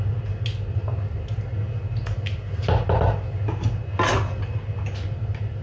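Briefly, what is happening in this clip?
Kitchen utensils knocking and scraping: a wooden spoon knocks against a pan and a glass baking dish while spreading meat sauce.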